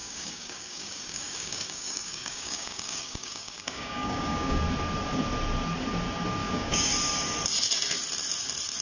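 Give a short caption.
Robotic MIG welding arc sizzling steadily as the torch runs along a tube-to-plate seam.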